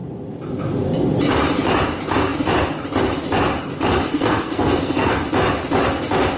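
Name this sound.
forging hammer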